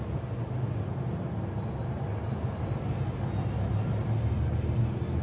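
Steady low background rumble, with a brief louder low hum right at the start.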